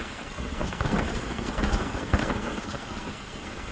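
Yeti SB150 full-suspension mountain bike descending a rocky, rooty dirt trail at speed: tyre noise over the ground with frequent knocks and rattles from the bike as it hits roots and rocks, and wind rumbling on the microphone.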